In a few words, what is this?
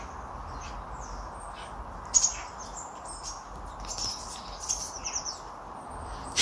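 birds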